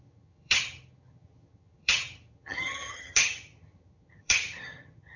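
Fingers snapping five times, a little over a second apart, each snap sharp with a short echo of the room.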